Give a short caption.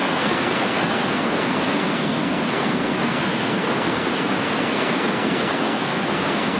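Sea water churning and rushing loudly past the paddle box of the paddle steamer Waverley as its paddle wheel stirs up white wash, with wind on the microphone.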